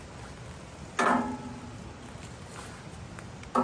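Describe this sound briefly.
About seven sharp knocks and clinks at irregular intervals, over a faint steady background.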